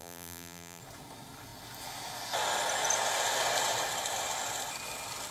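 Tracked military vehicles (tanks and armoured carriers) driving, a steady noise of engines and tracks that gets louder about two seconds in.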